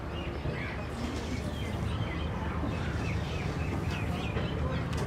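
Outdoor ambience: small birds chirping over and over against a steady low background rumble.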